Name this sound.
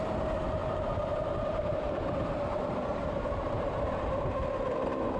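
electric motorcycle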